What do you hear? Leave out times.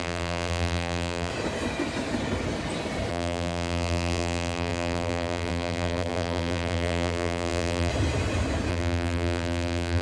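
Double-stack intermodal container cars of a freight train rolling past: a steady rumble and clatter of steel wheels on rail, with faint high squeals from the wheels.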